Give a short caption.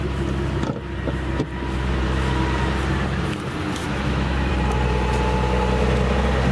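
Case IH tractor's diesel engine running steadily as it pulls a loaded silage trailer toward the microphone, growing louder as it approaches, with a forage harvester working further off.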